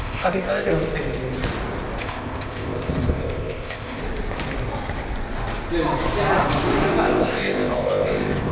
Huangpu District, Shanghai - Construction
Construction workers are arranged exhibition, Standing on the third floor hall museum, The museum exhibition is arranged, Binaural recording, Zoom H6+ Soundman OKM II
Shanghai, China, 28 November 2013